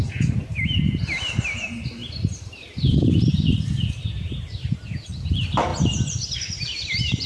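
Small birds chirping, many short high notes repeated and overlapping, over a low rumbling noise that swells for about a second about two and a half seconds in.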